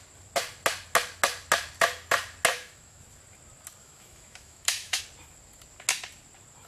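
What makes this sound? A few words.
impacts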